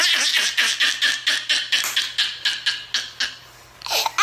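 A woman laughing hard in a fast run of ha's that pauses briefly about three and a half seconds in. The laugh comes back as a high, wavering squeal, followed by more ha's.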